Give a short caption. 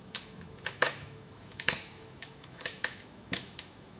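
About a dozen irregular, sharp clicks from a person's fingertip tapping the fridge's metal top edge.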